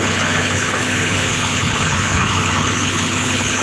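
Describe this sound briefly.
Hitachi EX200 excavator's diesel engine running steadily while the machine works its way onto a lowbed trailer, with a few light knocks.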